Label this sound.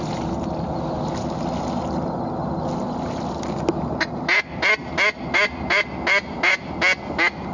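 duck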